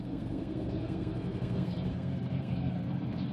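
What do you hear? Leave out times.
Classic cars driving slowly past one after another, their engines running with a steady low hum.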